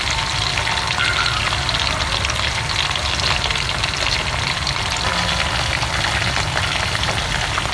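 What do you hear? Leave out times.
Beef-wrapped long bean rolls shallow-frying in oil in a wok.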